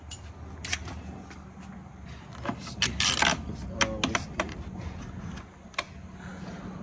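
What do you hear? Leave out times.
Handling noises as a carbon fiber splitter is fitted and clamped against a plastic bumper: scattered clicks, knocks and rubs.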